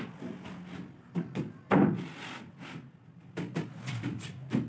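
A plywood panel sliding into a wooden workbench frame: scraping, and a series of wood-on-wood knocks, the loudest about two seconds in.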